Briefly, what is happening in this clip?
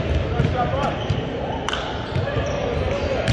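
Volleyballs being struck and bouncing off a hardwood gym floor: irregular sharp slaps and thuds echoing around a large gym, over a steady chatter of players' voices.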